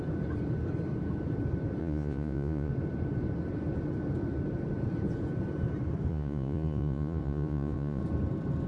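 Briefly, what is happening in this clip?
Steady cabin noise of a jet airliner in flight: a dense, even rush of engines and airflow. A few faint steady whining tones sit on top.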